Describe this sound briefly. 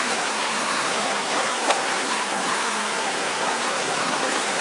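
Shallow stream water running over rocks, a steady rush.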